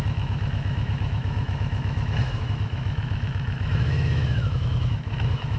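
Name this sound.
motorcycle engine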